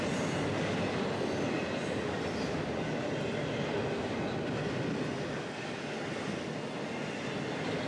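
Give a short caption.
Freight train's autorack and double-stack intermodal cars rolling past: a steady, loud rumble and clatter of steel wheels on rail.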